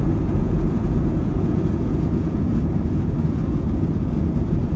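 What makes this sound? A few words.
airplane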